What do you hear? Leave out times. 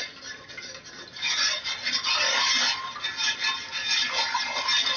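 Metal spoon stirring and scraping around a non-stick saucepan of thin white sauce, milk whisked into an oil-and-flour roux.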